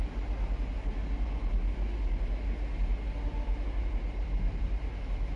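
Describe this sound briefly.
LNER InterCity 225 train (electric Class 91 with Mk4 coaches) running slowly over curved station pointwork, its wheels giving a steady low rumble.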